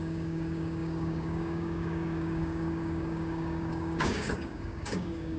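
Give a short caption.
Tow truck's self-loader hydraulics running with a steady hum, stopping and restarting with sharp clicks and clunks as the controls are worked. After this comes a louder, even rumbling noise.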